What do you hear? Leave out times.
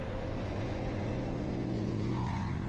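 Motor vehicle engines running on the road with steady wind rush.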